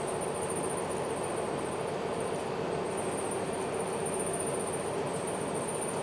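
Steady cabin noise of a MAN NL323F A22 single-deck city bus driving slowly: the rear diesel engine's drone mixed with road and body noise, with a thin high-pitched whine above it.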